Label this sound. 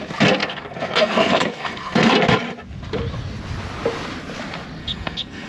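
camper door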